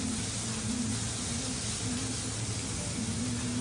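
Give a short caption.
Meat and seafood sizzling on a hot teppanyaki steel griddle: a steady hiss, with a low wavering hum underneath.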